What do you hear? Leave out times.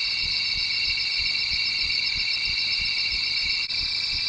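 Night chorus of insects, crickets among them, trilling steadily.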